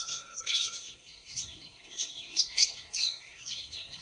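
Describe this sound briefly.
Caged red avadavats (strawberry finches) chirping: a continuous stream of quick, high-pitched chirps and twitters.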